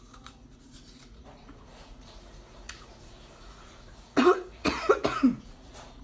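A woman coughs in a quick run of four or five coughs about four and a half seconds in, after faint chewing sounds as she eats fruit.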